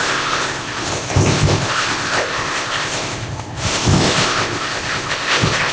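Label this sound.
packaging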